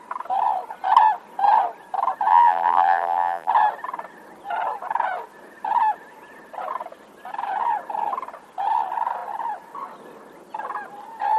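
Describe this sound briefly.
Red-crowned cranes calling.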